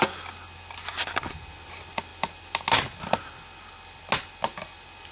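A small plastic toy accessory, a figure's mask, handled in the fingers: scattered light clicks and taps. The sharpest comes about two and a half seconds in, with two more close together about a second and a half later.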